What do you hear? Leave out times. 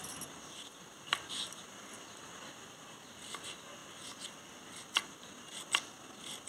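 Kitchen knife dicing cucumber on a wooden chopping board: sharp taps of the blade striking the board, irregularly spaced, a dozen or so in all.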